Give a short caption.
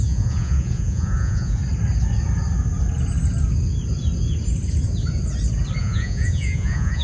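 Birds calling at dawn: many short, scattered chirps, with one bird repeating short notes in runs of several at a time. A steady low rumble and steady high-pitched tones that sound like insects run underneath.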